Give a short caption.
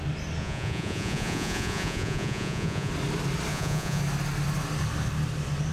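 Motorcycle engine running steadily on the move, with wind rushing over the microphone.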